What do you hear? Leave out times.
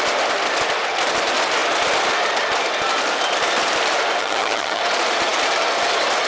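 Fireworks barrage: a dense, continuous rapid crackle of shell bursts and reports, like machine-gun fire.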